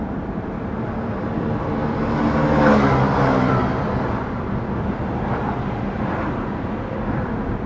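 Steady road and tyre noise of a car driving slowly through town. About three seconds in, another vehicle passes close by: its engine note swells to a peak and drops in pitch as it goes.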